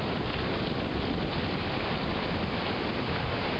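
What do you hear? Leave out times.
Wind buffeting the microphone over steady surf washing on the shore: a continuous rumble and hiss with no pauses.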